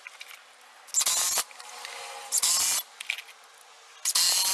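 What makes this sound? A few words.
impact driver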